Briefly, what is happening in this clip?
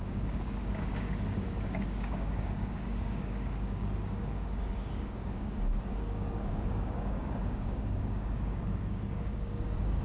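Heavy diesel equipment at work: a John Deere excavator and a Western Star 4900 tri-drive dump truck running steadily while rock is loaded into the steel dump box.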